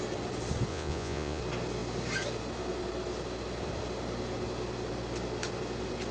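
Steady electric motor hum, with a few faint clicks and rustles of fabric being handled.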